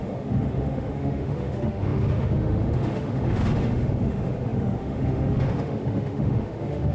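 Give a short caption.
Steady low rumble of a moving vehicle heard from inside, with a faint high whine above it and a few short knocks or bumps along the way.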